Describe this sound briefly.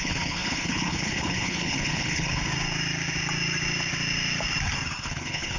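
Yamaha YZ426F four-stroke single-cylinder dirt bike engine running at low revs.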